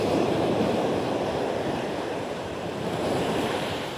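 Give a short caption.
Surf breaking and washing up the beach at the water's edge, a steady rushing that swells and eases.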